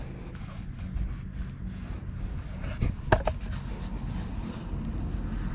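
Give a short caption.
Handling noise as a battery string trimmer is carried on foot.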